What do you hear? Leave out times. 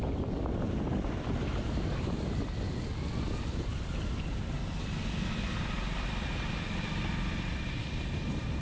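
Wind buffeting the microphone in a steady low rumble.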